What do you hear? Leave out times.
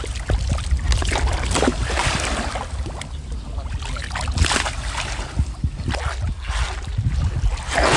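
Pond water sloshing and splashing in uneven surges as people wade through it, with wind rumbling on the microphone.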